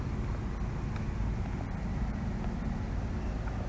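Steady low rumble of wind buffeting an action camera's microphone.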